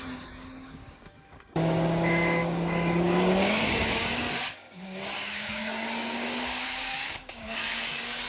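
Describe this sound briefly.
Twin-turbo Dodge Viper V10 at full throttle, its pitch climbing and dropping back with each upshift as it accelerates hard.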